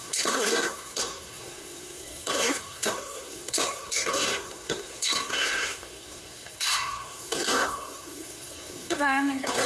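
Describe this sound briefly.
Metal spatula scraping and knocking against a metal pot while cashews and raisins fry in ghee, in quick irregular strokes, the pot ringing after the strikes. A steady sizzle of the hot ghee runs underneath.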